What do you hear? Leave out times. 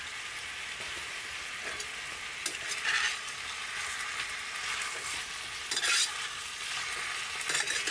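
Marinated chicken sizzling in a steel frying pan on a portable butane stove, stirred with a spoon that scrapes the pan several times.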